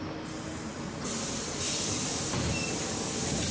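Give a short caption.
Inside a VMZ-5298.01 trolleybus.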